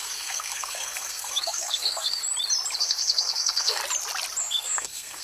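Small birds chirping in short, repeated high notes, with a rapid trill about three seconds in.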